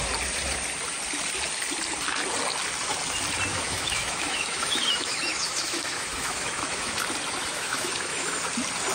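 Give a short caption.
Creek water flowing steadily.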